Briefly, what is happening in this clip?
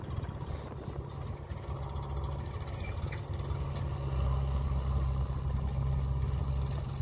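Diesel engine of a JCB backhoe loader running steadily as it digs soil with its bucket.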